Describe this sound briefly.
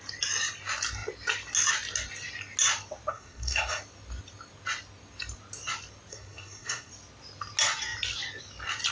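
Mouth sounds of a person chewing a mouthful of rice with young papaya vegetable, in short irregular strokes.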